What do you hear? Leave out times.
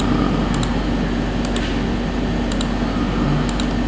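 Scattered light computer mouse clicks, mostly in quick pairs, over a steady low hum.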